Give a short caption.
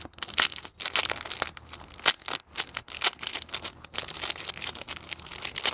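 Thin clear plastic wrapper crinkling and tearing as it is pulled open by hand to free a microfiber applicator cloth, in a run of irregular crackles.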